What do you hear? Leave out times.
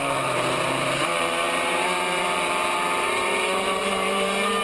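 A racing minibike's small two-stroke engine, heard from on board, revving up along each straight and dropping in pitch into each corner, several times over.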